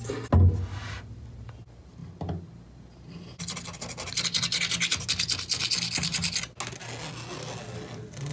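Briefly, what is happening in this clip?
Faucet valve parts being handled, with scattered sharp metal clicks and knocks.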